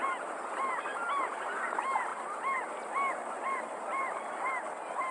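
African jacana calling: a steady series of short nasal notes, each rising and falling in pitch, repeated somewhat under two times a second over a steady outdoor hiss.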